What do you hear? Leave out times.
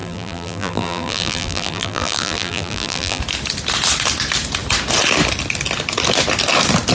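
Trading-card pack wrapper being torn open and crinkled by hand: a few soft clicks.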